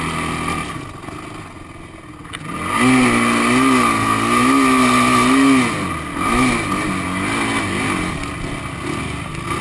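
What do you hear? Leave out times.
Honda sport quad's engine running under throttle through soft sand, its pitch rising and falling as the rider works the throttle.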